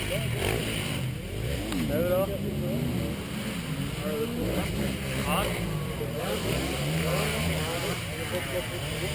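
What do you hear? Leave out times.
Motocross motorcycle engines running, with the revs rising and falling several times over a steady low engine note.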